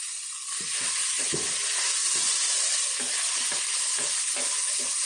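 Food sizzling as it sautés in the pot of a Pampered Chef Quick Cooker electric multicooker, with a steady hiss and the utensil stirring and scraping through it about three times a second.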